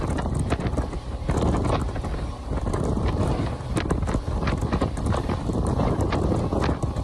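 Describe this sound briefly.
Heavy wind buffeting the microphone on a boat running at speed across open sea, with scattered sharp knocks throughout.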